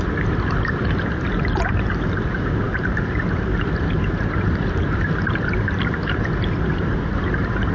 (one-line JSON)
{"title": "Štadviliai, Lithuania, small dam underwater", "date": "2020-07-11 15:40:00", "description": "water falls sfom the small dam and turns the wheel of the mill. hydrophone just several metres away from the dam", "latitude": "55.73", "longitude": "26.20", "altitude": "142", "timezone": "Europe/Vilnius"}